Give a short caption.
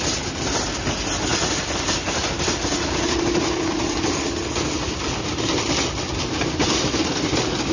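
Metal shopping cart rolling over a brick-paver crosswalk, its wheels and wire basket rattling steadily.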